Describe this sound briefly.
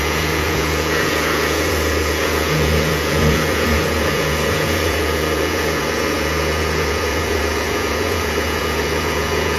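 Kärcher K 2 Universal Car electric pressure washer running steadily, its motor and pump humming while the water jet hisses against the car's body.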